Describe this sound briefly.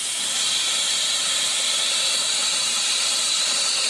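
Plasma cutter cutting through a steel engine bracket.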